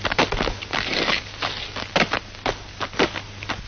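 Army boots striking the hard parade square in irregular steps and knocks, over a steady low hum from the old film soundtrack.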